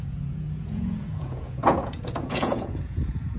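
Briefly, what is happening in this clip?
Steel tow chains clinking and rattling as they are handled and dragged across a wooden trailer deck.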